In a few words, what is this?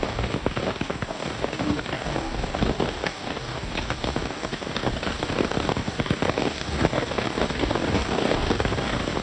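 rain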